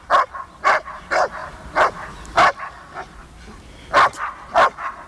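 Groenendael Belgian shepherd dogs barking at a cat up a tree: short, sharp barks about every half second, a pause, then three more near the end.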